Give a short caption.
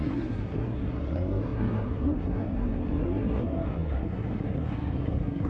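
Off-road racing motorcycle engine running hard under riding, its pitch swinging up and down as the throttle is opened and closed.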